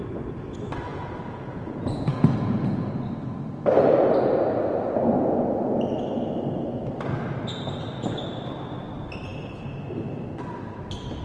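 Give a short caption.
Real tennis ball being played: sharp hits of racket on ball and the ball striking the walls and floor of an indoor court, each echoing in the hall, coming irregularly through the rallies.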